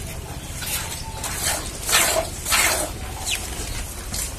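Hand-milking a Murrah buffalo: short hissing squirts of milk hitting the inside of a plastic bucket, roughly every half second, loudest about two and three seconds in.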